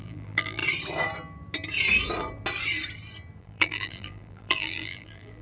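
A utensil scraping and swirling around the inside of a granite-coated wok, spreading a little oil over its surface. It comes as a series of about six short rubbing strokes.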